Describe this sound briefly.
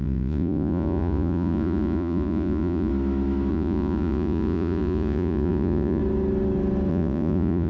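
Side-by-side UTV engines launched at full throttle: they rev up, hold a steady high pitch as the CVT pulls.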